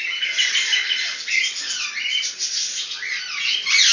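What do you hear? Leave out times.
Chopi blackbirds (graúnas) calling and singing without a break: a dense run of loud, varied whistles and quick sweeping chattering notes.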